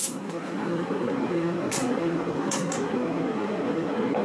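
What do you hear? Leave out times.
Paint spray gun spraying a sealing coat.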